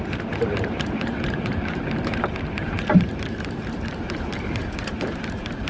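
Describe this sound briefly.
Steady crackly noise of sea water slapping a small boat's hull.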